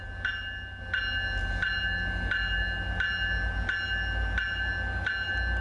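Bell of an approaching MBTA commuter rail train ringing steadily, about three strikes every two seconds, over the low rumble of the train, which grows louder about a second in.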